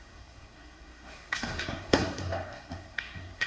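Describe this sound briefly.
Metal tools and the parts of a G&G M4 airsoft rifle being handled.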